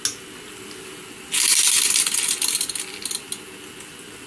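A single click from the thermocouple simulator's push button, then about a second and a half later a rapid rattle of fine ticks lasting about two seconds and fading: the aircraft ITT indicator's servomotor and gear train driving the pointer and drum counter up from 110 to about 200 degrees.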